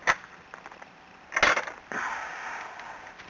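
A field gate being worked from horseback: two sharp knocks of the gate or its latch, about half a second and just under one and a half seconds in, the second louder, then a longer scraping rustle as the gate swings.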